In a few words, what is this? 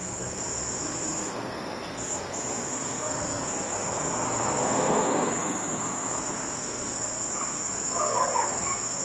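cicada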